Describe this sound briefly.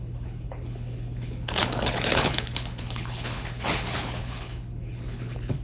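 Close-up eating sounds.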